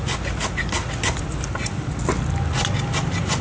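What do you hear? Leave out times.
Hands handling skinned frogs in a metal basin of water: splashing and dripping water, with many small wet clicks and squelches as the innards are pulled out.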